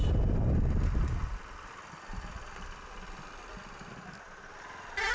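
Motorcycle riding, with a heavy low rumble of engine and wind on the microphone that drops away about one and a half seconds in as the bike slows down, leaving a quiet low running sound. A short pitched sound comes about five seconds in.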